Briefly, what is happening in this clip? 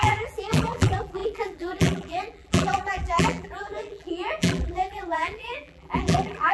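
Basketball bouncing on a concrete patio: many sharp thuds at irregular intervals, under near-constant talking.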